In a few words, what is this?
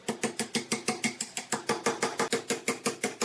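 hammer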